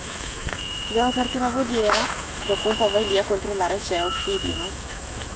Parabiago, MI, Italia - Assiolo al Parco del Roccolo
Assiolo al ponte di Ravello con racconti dei partecipanti al WLD 2012
Province of Milan, Italy, 18 July 2012, 22:32